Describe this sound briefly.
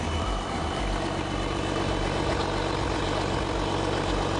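Cummins 6CT8.3 inline-six diesel engine, built by DCEC, idling steadily on a test stand, with a thin steady high-pitched whine.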